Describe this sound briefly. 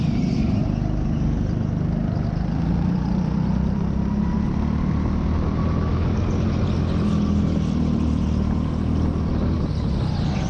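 Go-kart running continuously at racing speed, heard from the driver's seat.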